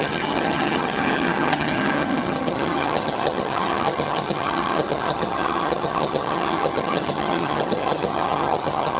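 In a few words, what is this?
train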